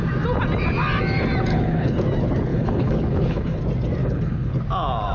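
Gerstlauer family coaster train running along its steel track, a loud steady rumble of wheels heard from on board, with a rider laughing early on. Near the end a brief higher-pitched whir, and the rumble drops as the train slows.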